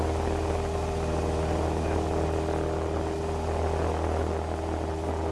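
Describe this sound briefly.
Single-engine light aircraft's engine and propeller running at low power, heard from inside the cockpit while taxiing onto the runway.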